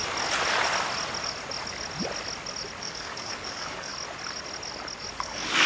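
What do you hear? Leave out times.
A steady, high, rapidly pulsing chorus of calling insects in a rainforest clearing.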